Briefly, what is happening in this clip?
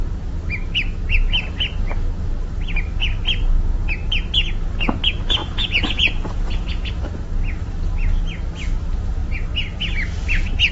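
Ducklings peeping.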